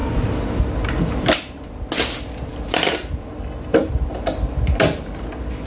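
A handful of sharp clicks and knocks, about one a second, with a short scrape about two seconds in: handling noise from plugging a set-top box's power lead into the mains and moving its cables.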